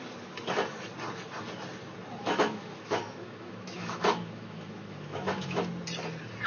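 Metal spatula scraping and knocking against a metal kadai as thick rice and fish-head curry is stirred, in irregular strokes about once or twice a second.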